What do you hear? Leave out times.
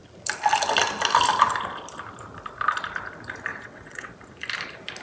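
Orange juice poured in a stream over ice cubes and grenadine syrup in a tall glass, splashing as the glass fills.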